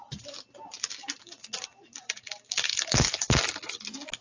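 Trading cards and plastic card holders being handled on a table: small clicks and rustles, with two sharp knocks in quick succession about three seconds in.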